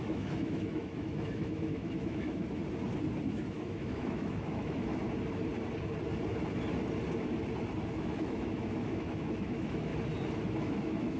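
Train carriage running along the track, its wheels and body giving a loud, steady rumble and rattle, heard through an open carriage door.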